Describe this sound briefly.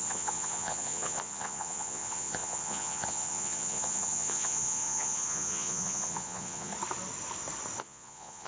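A continuous high-pitched shrilling chorus of summer cicadas, its loudness jumping up and down abruptly several times, with a few scattered sharp clicks.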